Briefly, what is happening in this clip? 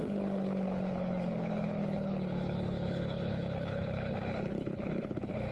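Small mini bike engine at full race effort, heard close up from the bike, its pitch rising and falling again and again as the bike speeds up and eases off around a dirt flat track.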